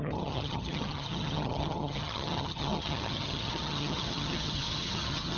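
Sea water splashing and rushing around a surfer's GoPro, with wind buffeting the camera's microphone; a loud burst of spray hits the camera about a quarter of half a second in, then small breaking waves wash past.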